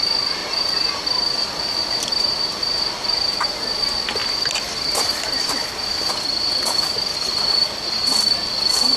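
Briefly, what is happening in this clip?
Crickets chirping in a steady, high-pitched chorus, with a few faint clicks.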